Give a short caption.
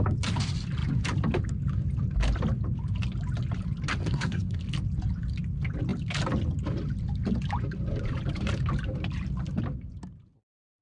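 Small boat engine running steadily, with repeated sharp knocks and handling clatter as fish are moved in a foam cooler.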